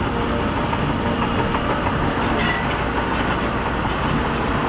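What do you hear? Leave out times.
Heavy diesel construction machinery running steadily, with a few faint knocks.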